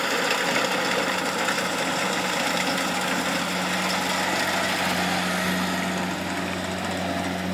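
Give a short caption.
Kubota DC70 combine harvester's diesel engine running steadily with a low hum while the machine harvests rice.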